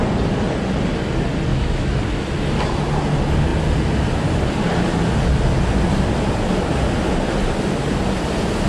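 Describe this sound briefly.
Wind buffeting the microphone of a camera on a moving bicycle: a steady deep rush of noise with no clear tones.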